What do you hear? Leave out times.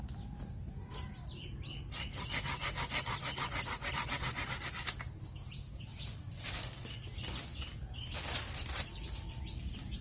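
Hand saw cutting through a bougainvillea branch in fast back-and-forth strokes, in two bouts.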